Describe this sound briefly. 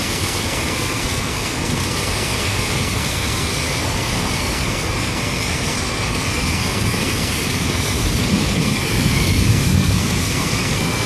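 Rain and traffic on a wet city street: a steady hiss of rain and tyres on wet road.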